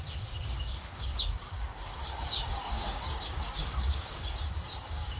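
A small songbird chirping over and over, short high chirps about three a second, above a low steady outdoor rumble.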